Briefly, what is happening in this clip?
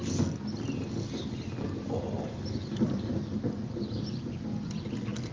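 Wind rumbling on the microphone outdoors, an uneven low noise.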